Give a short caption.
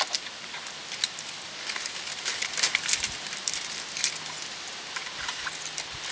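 A strand of incandescent Christmas lights being handled and wound around a palm trunk: the plastic wire and bulbs rustle, crinkle and click against each other and the trunk's wrapping.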